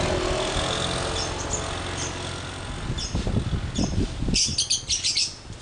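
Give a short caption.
Caged lovebirds chattering.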